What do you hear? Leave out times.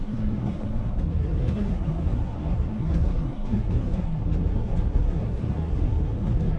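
Volvo B9R coach cruising at highway speed, heard from the driver's cab: a steady low rumble of the rear-mounted diesel engine mixed with tyre and road noise.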